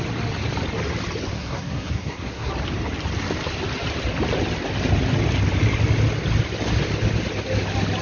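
Wind rushing over a phone microphone outdoors, with a low hum that swells about four and a half seconds in and eases off again.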